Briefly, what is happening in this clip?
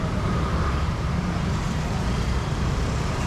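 City street traffic: a steady rumble of passing cars and other motor vehicles, engines and tyres running continuously.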